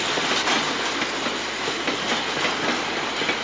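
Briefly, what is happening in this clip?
Freight train hauled by a Renfe class 321 diesel-electric locomotive passing close by.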